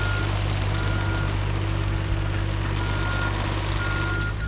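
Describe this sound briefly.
Cat 303.5 mini excavator's diesel engine running steadily while its travel alarm beeps over and over as the machine tracks and turns; bursts of hiss rise and fall with the work.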